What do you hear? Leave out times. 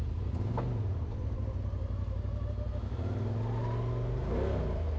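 Side-by-side UTV engine running on the trail, its pitch rising and falling with the throttle, with a few sharp knocks along the way.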